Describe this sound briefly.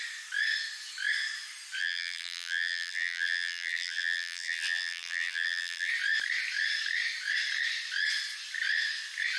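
Keel-billed toucan calling.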